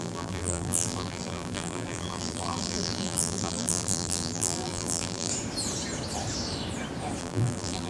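Small birds chirping: many short, high-pitched, downward-sweeping chirps, thickest in the middle, over a faint steady background hiss. A brief low thump near the end.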